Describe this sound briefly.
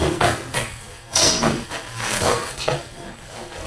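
Steady room noise with a handful of brief knocks and clatters from unseen handling.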